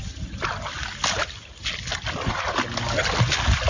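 Water splashing and trickling as a cast net is worked and lifted through shallow pond water among weeds, in a series of irregular splashes and drips.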